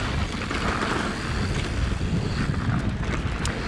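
Wind rushing over the microphone and a mountain bike's knobby tyres rolling over a loose gravel dirt trail at speed, as a steady rumbling noise with a few light clicks and rattles from the bike.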